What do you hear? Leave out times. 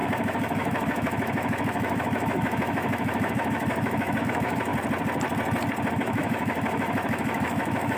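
Small engine of a motorized outrigger fishing boat (bangka) running steadily at an even, rapid putter, unchanging throughout.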